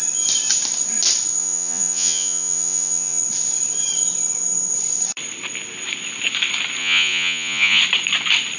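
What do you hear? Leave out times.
Steady high-pitched drone of an insect chorus in summer woodland, with scattered short knocks and rustles.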